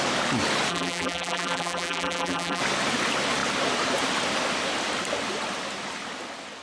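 Creek water running steadily, with a few faint clicks, fading out near the end.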